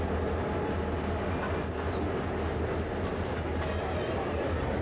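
A freight train passing at close range. The trailing EMD GP38-series diesel locomotive goes by with its engine running, followed by a tank car, over a steady noise of wheels on rail.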